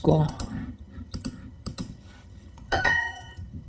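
A few sharp computer clicks as answer tiles are picked, then a short bright chime about three seconds in: a language-learning app's correct-answer sound.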